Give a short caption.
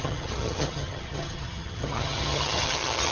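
A large, heavy flat cardboard box sliding across a cargo van's plywood floor as it is pushed in. A few knocks as it is laid down.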